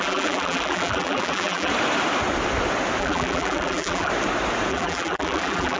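Steady rushing outdoor background noise, with two sharp clicks about three and a half and five seconds in as charcoal and sticks are handled.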